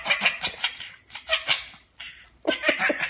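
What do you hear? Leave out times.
Toddler laughing.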